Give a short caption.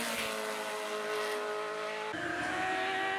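Hill-climb race car engine at high revs as the car comes up the course.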